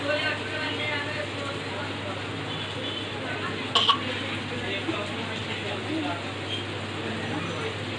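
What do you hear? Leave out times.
Masala frying in oil in a wok on a gas stove, a steady sizzle with a metal spatula stirring and scraping the pan.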